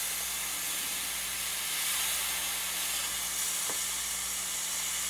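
Hot soldering iron tip at 300 °C pressed into a wet sponge: the water sizzles off as steam in a steady hiss that starts suddenly. The tip cools as the water boils away.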